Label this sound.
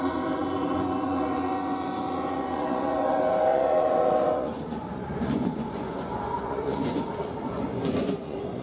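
train horn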